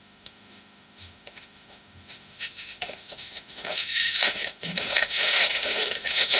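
Paper crinkling and tearing as a small folded paper packet is pulled open by hand. It starts faintly about two seconds in and grows louder, with many sharp rips and rustles.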